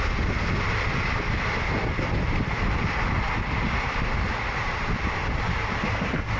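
Moving passenger train heard from a phone held out of the coach window: steady wind buffeting the microphone over the rumble of the wheels on the track.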